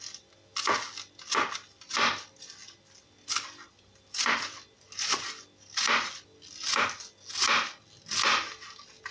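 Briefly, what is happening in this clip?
Kitchen knife slicing rolled lettuce leaves into strips on a plastic cutting board.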